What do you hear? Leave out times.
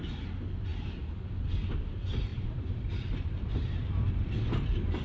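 Steam locomotive No. 81 working as it pulls two cars away around a curve.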